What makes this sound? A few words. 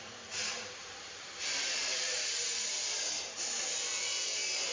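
power tool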